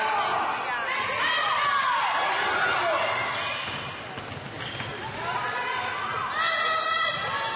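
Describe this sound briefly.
Basketball game in a gymnasium: the ball bouncing on the hardwood court amid indistinct calls and shouts from players, coaches and spectators, echoing in the large hall, with scattered sharp knocks throughout.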